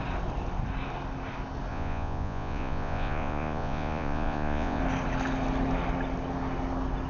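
A steady engine drone holding one pitch, over a low rumble.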